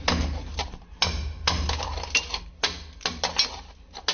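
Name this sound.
tool clatter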